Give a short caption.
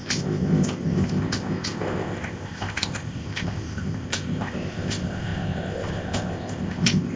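Close-miked eating sounds of a man biting and chewing meat off chicken leg pieces: many sharp, irregular wet mouth clicks and smacks. A steady low hum runs underneath.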